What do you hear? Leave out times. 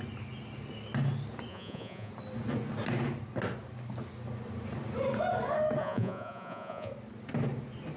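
Hard plastic wardrobe panels being fitted together: a dozen or so scattered knocks and clicks as the parts are pressed and snapped into place, over a steady low hum.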